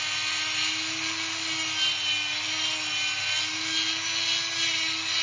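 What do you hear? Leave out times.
Handheld high-speed rotary tool with a small sanding drum, sanding and shaping carved wood: a steady motor whine with a hiss of abrasive on wood. The whine's pitch wavers and dips slightly as the drum is pressed into the wood.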